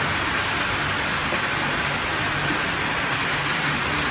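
Heavy rain pouring down steadily, an even hiss.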